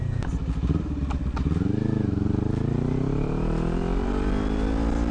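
Kawasaki Ninja 400's parallel-twin engine accelerating under the rider, running on a newly fitted clutch lining and springs. After a dip about two seconds in, the revs climb steadily.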